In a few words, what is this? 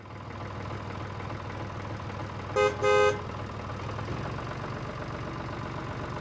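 toy tractor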